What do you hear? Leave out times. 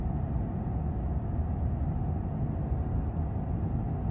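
Steady road and engine rumble heard inside a truck's cab cruising at highway speed.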